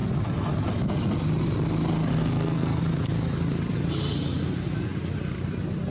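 A motor vehicle engine running with a steady low hum that eases off near the end, and a short high-pitched squeak about four seconds in.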